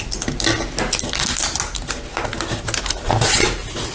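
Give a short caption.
Clear packing tape peeling and a corrugated cardboard box's flaps being pried open by hand: a run of small crackles and clicks.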